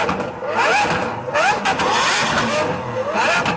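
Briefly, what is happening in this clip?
Lamborghini Aventador V12 revved over and over at a standstill: a rapid string of short rising revs, with sharp cracks among them.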